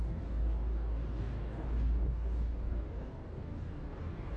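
City street ambience: a steady low rumble of road traffic with faint voices of passers-by, easing off somewhat about three seconds in.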